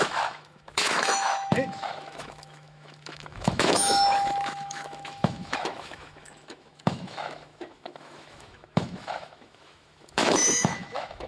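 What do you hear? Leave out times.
A string of gunshots at steel targets, irregularly spaced, with the plates ringing after hits.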